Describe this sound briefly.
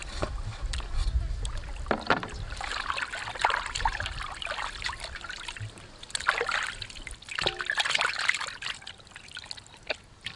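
Raw chicken pieces being washed by hand in a stainless steel bowl of water: irregular splashing, sloshing and dripping as the pieces are lifted and rubbed, with many short sharp clicks.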